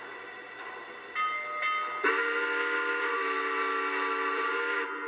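Lionel Southern Pacific GS-2 O-scale steam locomotive's sound system blowing its chime steam whistle over the train's running noise: a softer start about one and a half seconds in, then a long full blast of about three seconds that cuts off sharply.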